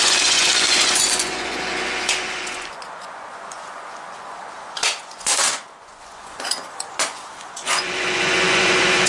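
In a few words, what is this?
MIG welder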